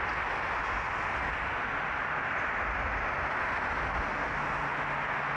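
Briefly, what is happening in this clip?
Steady traffic noise from passing vehicles, swelling slightly.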